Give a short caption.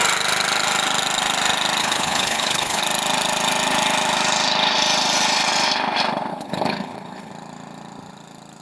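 Wheel Horse 701 garden tractor's single-cylinder engine running steadily under load as it pulls a plow through garden soil.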